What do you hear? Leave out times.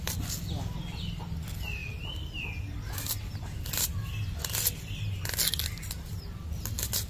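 Knife cutting and peeling small red onions by hand: irregular crisp clicks and snaps of the blade through the onion and its papery skin.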